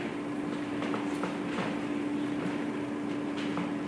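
Steady low hum and room noise, with a few faint small knocks.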